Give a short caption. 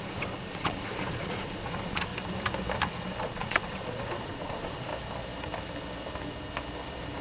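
HO scale model train, an SW9 switcher with a caboose, rolling along the track, its wheels clicking sharply and irregularly over rail joints and turnouts.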